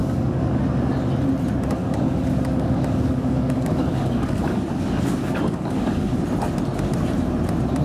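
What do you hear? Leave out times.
City bus engine and road noise heard from inside the cabin while driving, a steady low drone with a few faint rattles.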